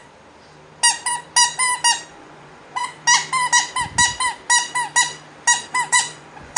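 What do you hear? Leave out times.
Dozens of short, high-pitched squeaks, all at the same pitch, coming in quick irregular runs, with a couple of soft thumps among them.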